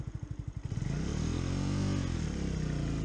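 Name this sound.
motorcycle engine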